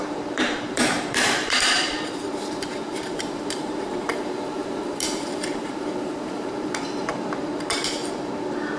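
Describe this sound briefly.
Hammer blows on a steel drift, knocking a cylinder liner down out of a Perkins AD3.152 diesel engine block; the liner has a weld bead run down its inside to shrink it loose.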